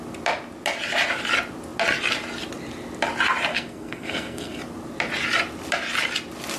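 Metal spoon scraping and tapping against a plastic mixing bowl while scooping out a thick creamy mixture. It comes as a series of sharp taps and short scrapes at uneven intervals.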